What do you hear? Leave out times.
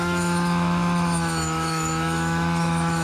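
Engine-powered brush cutter with a new tip-saw blade, running at high speed while cutting tall grass and reeds.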